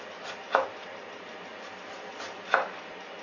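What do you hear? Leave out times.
A santoku knife slicing a lime into rounds on a bamboo cutting board.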